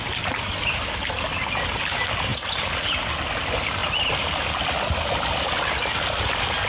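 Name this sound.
stream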